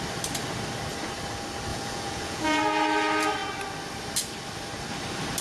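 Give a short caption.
CC203 diesel-electric locomotive hauling a passenger train, its engine and wheels running steadily with a steady high squeal and scattered sharp clicks.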